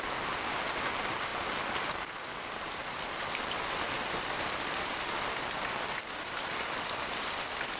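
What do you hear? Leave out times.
Heavy tropical rain pouring onto roofs, paving and foliage: a dense, steady hiss with water running off the roof edges.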